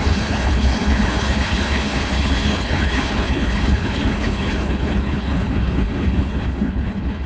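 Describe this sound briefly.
Union Pacific ballast hopper cars of a freight train rolling past close by: a steady, loud rolling noise of steel wheels on the rails.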